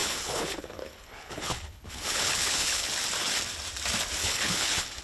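Clear plastic wrap crinkling and rustling in uneven bursts as it is pulled off cushions.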